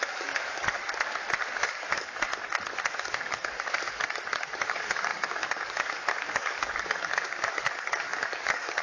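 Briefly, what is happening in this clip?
A large crowd applauding, many hands clapping.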